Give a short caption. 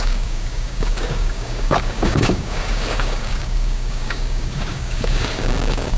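Baseball caps being handled and stacked: soft fabric rustles and a few light taps.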